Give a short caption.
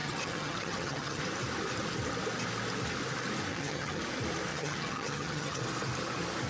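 Steady rush of a river stream flowing over rocks, with a few light clicks.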